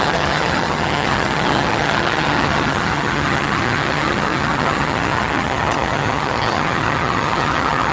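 Two SSB DT8.12 light-rail trains running slowly side by side on parallel tracks: a steady noise of wheels on rails and the trains' drive.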